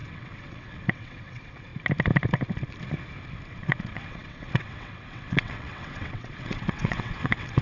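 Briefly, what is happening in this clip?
Norco downhill mountain bike rolling over loose gravel, its chain, frame and the camera mount clattering and knocking over bumps above a steady rush of tyre and wind noise.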